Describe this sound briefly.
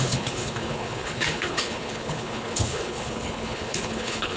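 A dozen or so small, irregular clicks and taps as a shotgun rail's metal barrel mounting clamp and spacer are handled and fitted onto a Mossberg 500 barrel, over a low steady hum.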